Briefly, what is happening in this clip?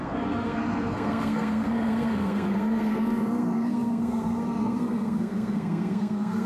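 Several autograss race cars running hard on a dirt oval, a loud engine note rising and falling in pitch as they lap.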